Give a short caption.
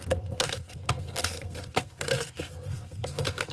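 Hands crushing and snapping blocks of white gym chalk, a dense run of irregular crunches and crumbles as the blocks break apart into powder.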